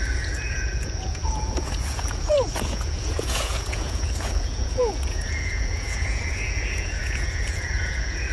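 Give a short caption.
Steady high-pitched insect drone in forest undergrowth, with scattered sharp clicks and a few short squeaks as young macaques eat mango.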